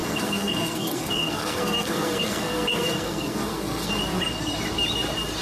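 A colony of bees buzzing at their nest in a hollow tree trunk, the hum wavering in pitch as single bees fly close past. A thin, steady high tone runs behind it, with one short click about halfway through.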